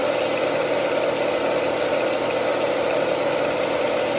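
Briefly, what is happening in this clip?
16mm film projector running, a steady, even hum and whir from its motor and film transport.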